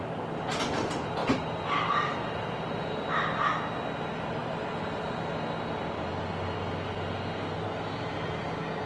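Front-loader garbage truck's diesel engine running as it sets a steel dumpster down, with several sharp metal clanks, the loudest about a second in, and two short harsh squawks soon after; the engine then pulls harder as the truck drives away.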